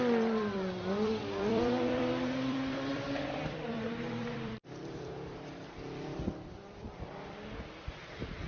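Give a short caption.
Rally car's engine revving hard through a gravel corner, its note rising and falling again and again as the throttle comes on and off.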